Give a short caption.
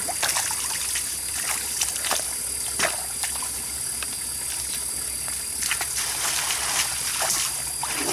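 Shallow stream water splashing in repeated short bursts as hands scoop through it and legs wade, with the water trickling in between.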